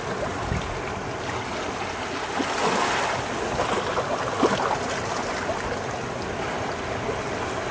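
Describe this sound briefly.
Gentle sea waves washing and lapping at the shore in a steady wash of water.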